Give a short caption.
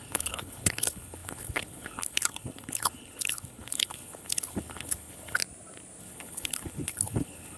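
Close-up mouth sounds of eating chicken liver curry and rice by hand: wet chewing and sharp lip smacks in a quick run.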